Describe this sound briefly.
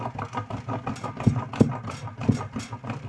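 A bar of soap being grated on a coarse side of a stainless-steel box grater.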